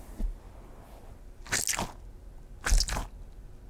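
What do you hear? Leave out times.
Close-up crunching and crackling ASMR noises right at a furry-windscreen microphone, in irregular sharp strokes.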